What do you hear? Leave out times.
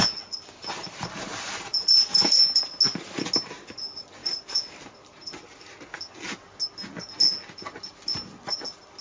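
Scissors scraping and snipping at packing tape on a cardboard box while the box is handled: irregular scratches and clicks that come in uneven bursts with short pauses.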